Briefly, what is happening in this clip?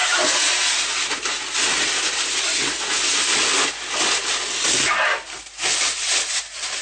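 Rustling and crinkling as a towel and its wrapping are handled and shaken out.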